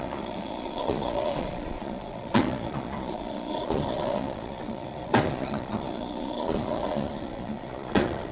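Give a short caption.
High-speed compressed dry-ration bar press running. It makes a steady mechanical hum.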